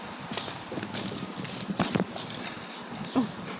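A dog panting, tired from running hard at fetch, over a few footstep knocks on wooden deck stairs. Two sharp knocks about halfway through are the loudest sounds.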